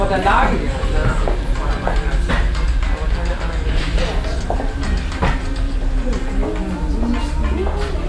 atmosphäre im baumarkt, morgens
soundmap nrw: social ambiences, art places and topographic field recordings